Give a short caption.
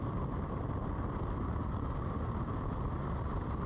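BMW F 850 GS motorcycle under way: steady wind rush mixed with the engine's running, with no gear changes or revving standing out.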